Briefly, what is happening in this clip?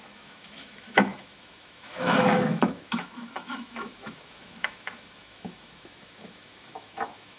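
Small metal parts being handled and fitted by hand: scattered clicks, taps and knocks of screws, aluminium spacers and a screwdriver against a stepper motor and an aluminium rail.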